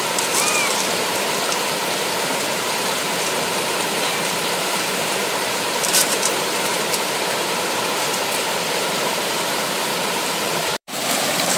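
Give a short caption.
Steady rushing water.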